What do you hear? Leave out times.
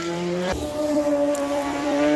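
Race car engines revving hard as one car after another accelerates past, the pitch climbing and dropping back at each upshift; several separate passes follow one another.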